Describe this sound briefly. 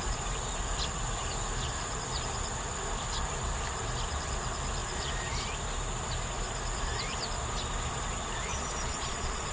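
Steady high-pitched chorus of singing insects.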